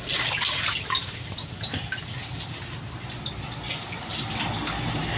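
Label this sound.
cricket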